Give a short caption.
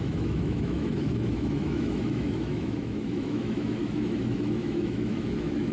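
Steady low rumble.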